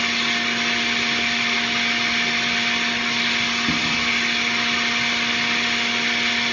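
Electric centrifugal juicer's motor running steadily with a steady hum.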